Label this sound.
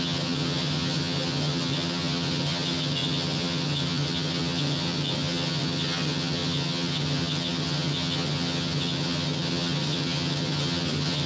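Geiger counter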